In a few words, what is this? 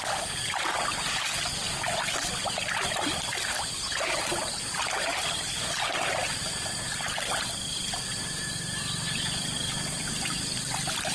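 water splash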